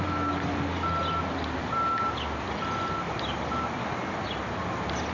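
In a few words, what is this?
reversing alarm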